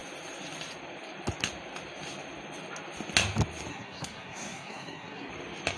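Hand kneading soft, oiled maida dough in a plastic bowl: a few short, scattered wet squelches and slaps, the loudest cluster about three and a half seconds in, over faint steady background noise.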